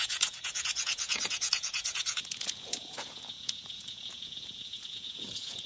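Fast, even back-and-forth scraping, about ten strokes a second, which stops about two and a half seconds in. After it, a steady high insect chirring goes on, with a few sharp clicks.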